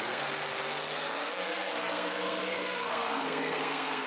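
Drag-racing street cars launching from the start line and accelerating hard down the strip, engine note climbing in pitch.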